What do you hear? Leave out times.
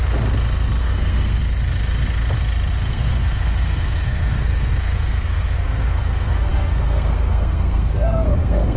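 Riding in a goods truck: steady low engine drone with road noise.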